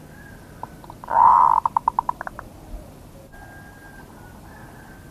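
Zebra dove (perkutut) cooing: two soft opening notes, one loud coo, then a quick run of short clipped notes that dies away, all about a second and a half long.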